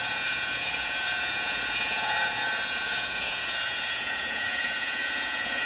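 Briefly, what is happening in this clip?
Parkside PKBM 1800 A1 1800-watt core drill running steadily under load, its core bit grinding dry into a concrete paving slab while held freehand, without a drill stand. A high, many-toned motor whine sits over the rough grinding.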